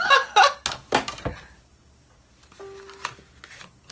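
A woman laughs briefly, then three sharp clicks and knocks as clear plastic cutting plates are lifted off a Big Shot die-cutting machine's platform, followed by faint handling of card and plates.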